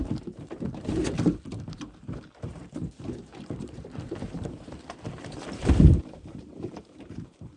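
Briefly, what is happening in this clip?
Domestic pigeons cooing over and over in low voices, with wings flapping now and then and beaks pecking at corn kernels.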